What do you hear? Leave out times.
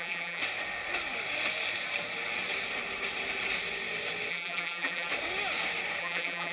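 Film-trailer action soundtrack heard through cinema speakers: a dense, steady wash of effects noise with faint voices under it.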